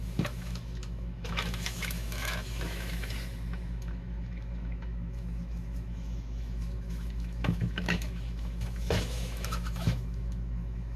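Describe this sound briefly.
Plastic and metal parts of a Canon Pixma MP560 inkjet printer being handled during disassembly: a click.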